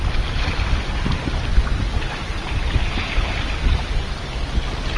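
Wind rumbling in gusts on the microphone, over a steady hiss of small waves lapping on the water.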